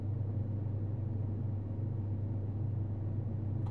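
Steady low hum of running electrical equipment, with one faint click near the end.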